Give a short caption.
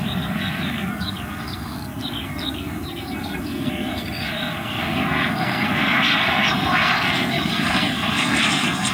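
Black Horse Viper RC jet's 100 mm WeMoTec Midi Evo electric ducted fan at high power in flight: a steady rushing jet-like sound.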